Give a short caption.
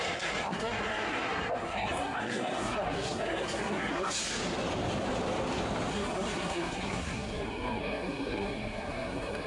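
Mammut wooden roller coaster train climbing its lift hill: a steady rattling and clanking from the lift.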